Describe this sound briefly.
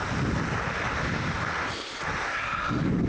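Loud wind buffeting the microphone of a camera carried by a skier going downhill.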